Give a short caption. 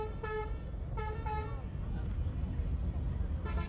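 Vehicle horns honking over a steady rumble of road traffic.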